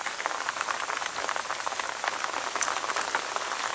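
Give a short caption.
Steady outdoor forest ambience: a dense, fine crackling patter.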